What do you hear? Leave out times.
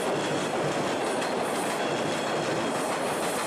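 TTC T-1 subway trains running past on open surface track: a steady rush and rumble of steel wheels on rail, with high-pitched wheel squeal.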